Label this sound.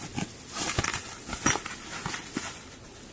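zipper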